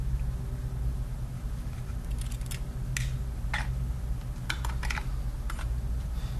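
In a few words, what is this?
hand tools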